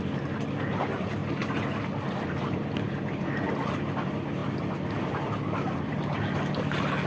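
Steady outdoor background noise at a moderate level, with no distinct sound standing out.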